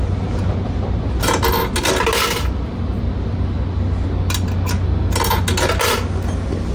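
Coins dropping into a coin-operated timer box and clinking inside it, in two clusters: about two seconds in and again around six seconds. A steady low hum runs underneath.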